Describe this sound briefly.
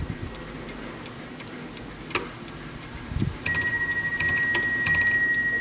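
Antique c.1855 French Vincent mantel clock striking the hour on its bell as the minute hand is pushed round to twelve.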